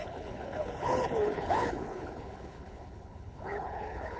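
The brushless electric motor of a Pro Boat UL-19 RC hydroplane (Oxidean 4082 2200KV) whines as the boat runs across the water, with hissing spray. The pitch rises and falls with the throttle: it climbs twice briefly about a second in, sags around the middle, and rises again near the end.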